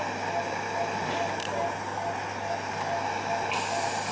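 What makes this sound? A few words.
patient monitor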